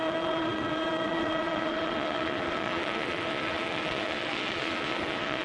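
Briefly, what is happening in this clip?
Electric motor and propeller of a foam RC plane, heard from a camera mounted on its nose: a steady whine at one unchanging pitch.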